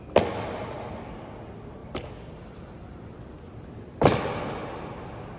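Ceremonial honour guard drill: two loud sharp knocks about four seconds apart, each ringing on in a long echo, with a fainter click between them.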